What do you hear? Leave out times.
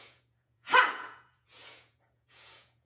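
A woman's breath-of-joy breathing: quick sniffs in through the nose, three to a round, each round ending in a loud, forceful voiced "ha" exhaled through the mouth.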